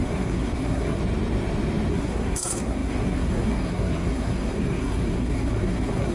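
Steady low rumble of a 1000-foot lake freighter under way, heard from inside the pilothouse. A single brief sharp click about two and a half seconds in.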